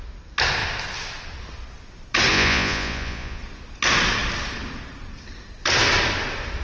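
An acrobat's feet landing on a Russian bar, the flexible pole held by two bases: four sharp thuds roughly a second and three-quarters apart, each ringing out in a large hall. The second landing is the loudest.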